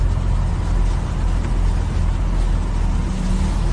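Semi-truck diesel engine running steadily at low speed, heard from inside the cab as a constant low drone.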